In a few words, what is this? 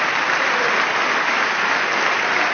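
applause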